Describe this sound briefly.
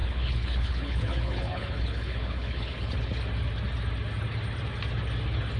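Fishing boat's engine running with a steady low drone.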